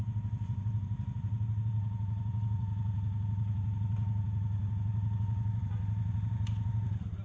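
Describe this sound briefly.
Cruiser motorcycle engine running at low speed.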